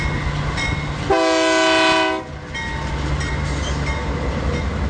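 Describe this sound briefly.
Norfolk Southern diesel freight locomotives sound a multi-chime air horn as they approach and pass a grade crossing.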